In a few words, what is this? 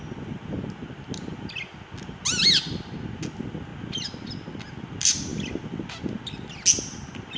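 budgerigar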